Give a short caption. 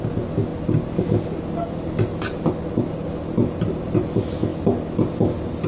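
Metal fork stirring a dry flour and spice mix in a glass bowl.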